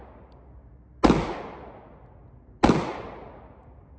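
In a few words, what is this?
pistol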